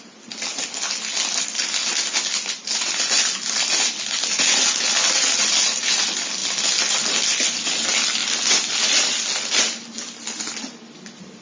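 Thin plastic packaging crinkling and crackling as small packets are handled and opened by hand, starting about half a second in and stopping shortly before the end.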